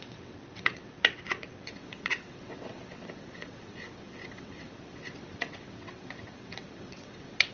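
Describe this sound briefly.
Scattered light clicks and taps from a 2.5-inch laptop hard drive being handled and its circuit board worked loose, some coming in quick clusters of three or four.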